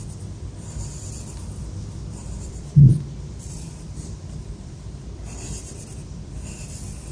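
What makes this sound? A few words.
pencil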